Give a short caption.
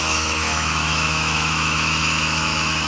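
Small gas engine of a hedge trimmer running steadily at a constant speed while the bushes are cut.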